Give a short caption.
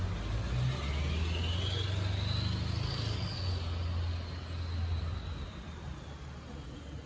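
Road traffic passing close by: car and heavier vehicle engines and tyres.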